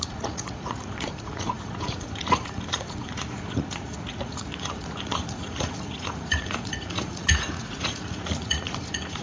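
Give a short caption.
A dog licking and chewing at a cake on a plate: an irregular run of small licks and clicks, a few of them louder.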